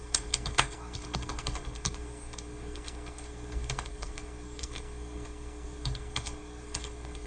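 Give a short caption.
Typing on a computer keyboard: irregular runs of keystroke clicks, in quick bursts with short pauses, over a steady low electrical hum.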